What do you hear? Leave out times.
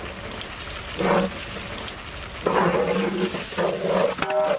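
Sliced bell peppers, onions and carrots sizzling in hot oil in a large metal cooking pot, with a perforated metal ladle stirring and scraping against the pot in repeated strokes.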